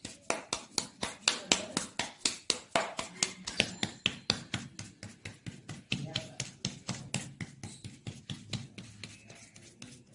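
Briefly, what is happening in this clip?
Hands patting a ball of soft maize-flour dough flat on a damp cloth.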